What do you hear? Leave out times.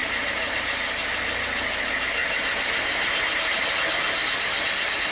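Sawmill machinery running steadily: an even engine drone with a strong low hum.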